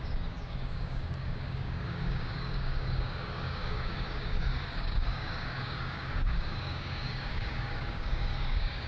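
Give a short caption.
Boeing 737-800 airliner's CFM56-7B turbofan engines running at low taxi power as the jet turns around on the runway: a steady rumble with a faint high whine.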